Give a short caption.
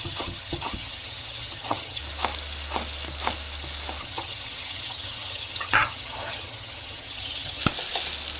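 Smoked bacon sizzling in oil in a stainless steel frying pan, a steady hiss, crossed by irregular short taps of a kitchen knife cutting through bacon onto a wooden chopping board.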